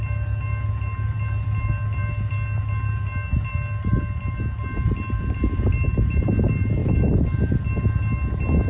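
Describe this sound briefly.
Grade crossing warning bell ringing steadily over the low rumble of a slow-moving Union Pacific intermodal freight train.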